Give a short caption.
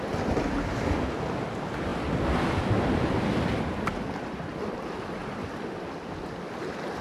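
Sea surf washing against a rocky shoreline, with wind buffeting the microphone.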